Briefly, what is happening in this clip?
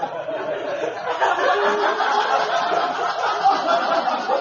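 Comedy club audience laughing at a punchline, one long continuous laugh from many people.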